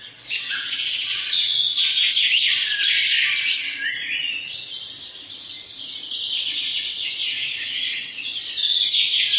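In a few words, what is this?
birds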